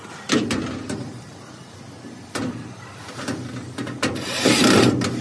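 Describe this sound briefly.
Hand tools working on a wooden door during a lock installation.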